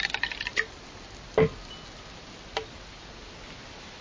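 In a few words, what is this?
wine pouring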